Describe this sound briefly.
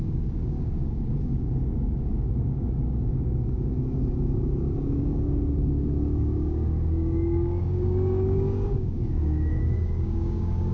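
2018 Camaro ZL1 1LE's supercharged 6.2-litre V8 driven hard on a race track. The revs climb again and again and fall back between the pulls.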